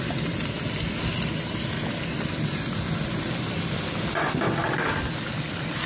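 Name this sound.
frying meat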